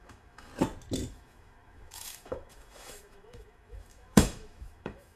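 A hard-shell trading-card box being slit open with a box cutter and its lid lifted off: a series of sharp knocks and clatters with a brief scraping slide about two seconds in. The loudest knock comes about four and a half seconds in.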